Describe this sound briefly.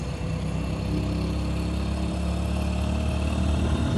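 Small engine of a motorcycle loader rickshaw running as it drives along a road, a steady low hum with road noise that slowly grows louder.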